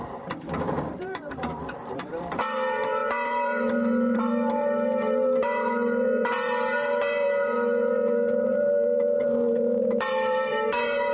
après le 31 décembre cronce 01/2004
Cronce, France